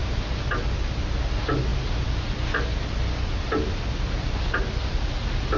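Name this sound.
clock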